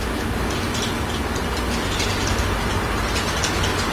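Wheels of N-gauge Ku5000 car-carrier wagons clicking lightly and irregularly over the model track as the freight train rolls past, with a low steady hum underneath.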